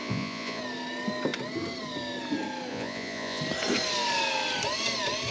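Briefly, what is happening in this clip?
Electric fishing reel's motor whining as it winds against a hooked halibut, its pitch dipping and recovering as the fish pulls on the line. A few sharp knocks sound over it.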